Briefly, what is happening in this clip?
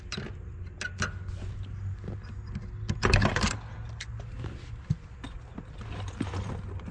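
Hand tools and wire terminals being handled in an air-conditioner condenser's electrical compartment: scattered small metal clicks and clatter.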